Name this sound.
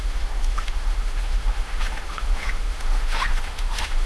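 water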